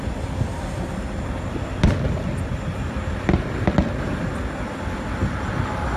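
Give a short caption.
Aerial firework shells bursting in the sky.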